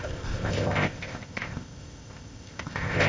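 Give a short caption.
Small irregular clicks, taps and scraping from hands working with jewelry-making tools and pieces.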